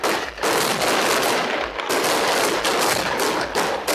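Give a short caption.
Fireworks display: a dense, continuous barrage of rapid bangs and crackling from bursting aerial shells.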